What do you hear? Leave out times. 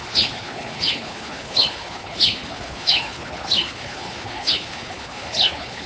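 Chipmunk giving its repeated chip call.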